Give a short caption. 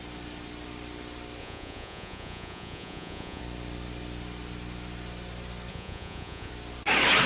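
Steady hiss with a low electrical hum under it and no clear sound event.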